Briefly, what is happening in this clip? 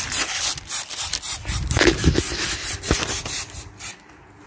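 Aerosol lubricant spray can hissing in several bursts.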